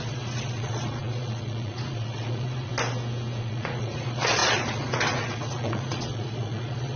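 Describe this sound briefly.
Chalk writing on a blackboard: sharp taps and short scratching strokes in irregular bursts.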